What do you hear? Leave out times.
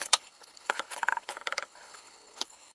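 Sharp clicks, knocks and scrapes of a plastic set square, pencil and wood blocks being handled and positioned on a cutting mat.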